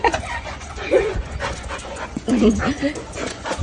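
Two goldendoodles play-fighting, with short dog vocal noises about a second in and again around two and a half seconds in, and scuffling between them.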